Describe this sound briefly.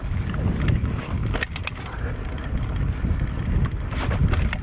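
Mountain bike ridden along a bumpy dirt singletrack, with wind buffeting the microphone, a constant low rumble, and many irregular rattles and clicks from the bike over the rough ground.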